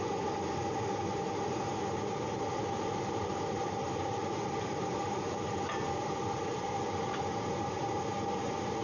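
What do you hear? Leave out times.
Steady droning hiss of shop equipment around the Babbitt melting pots.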